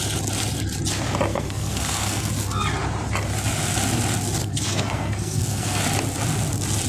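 Handfuls of dry red sand poured through the fingers onto a loose sand floor: a continuous gritty hiss with scattered small crackles. A steady low rumble runs underneath.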